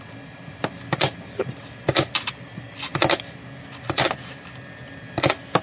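Clear acrylic stamping block being set down and pressed in short repeated strokes, a sharp click every second or so, as a partial texture stamp is inked onto the edges of a paper panel.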